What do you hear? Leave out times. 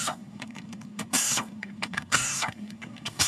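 Cordless drill/driver running slowly while backing screws out of the plastic housing of a Shark NV500 vacuum's cleaner head.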